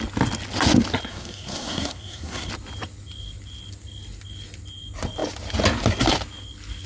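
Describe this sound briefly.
Irregular rustling, clicks and knocks of objects and plastic being handled and moved.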